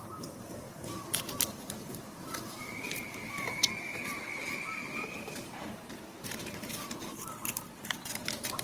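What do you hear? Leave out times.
Scattered sharp clicks and rustles, as of dry leaf litter.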